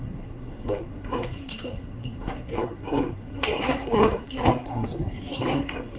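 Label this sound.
cooling fan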